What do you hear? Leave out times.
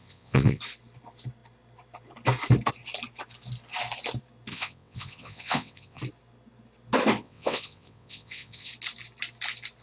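Shiny foil trading card pack wrappers (Bowman football packs) being torn open and crinkled by hand, in irregular short bursts of crackling.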